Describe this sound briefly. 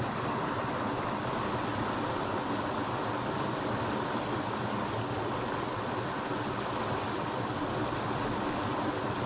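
Steady rushing of water flowing along a drainage ditch.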